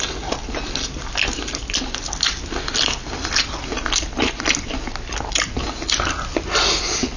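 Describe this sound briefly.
Crunching bites and chewing of crispy KFC fried chicken: a steady run of small crisp crackles of the breading between chews.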